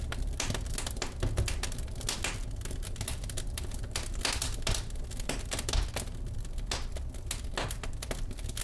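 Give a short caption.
Douglas fir logs burning in a fireplace, crackling with irregular sharp pops and snaps.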